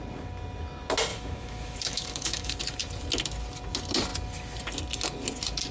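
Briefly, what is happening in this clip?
Gloved hands peeling and picking old electrical tape off a wheel speed sensor wiring harness.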